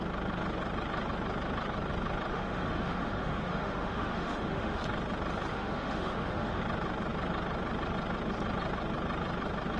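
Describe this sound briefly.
A vehicle engine idling steadily with no change in speed.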